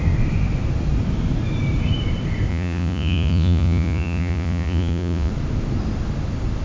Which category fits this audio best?
Soundscapes > Nature